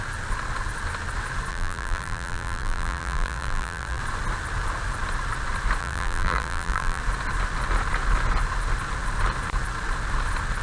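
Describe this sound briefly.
A car driving slowly on a gravel road, heard from inside the cabin: steady tyre and engine noise over a low rumble.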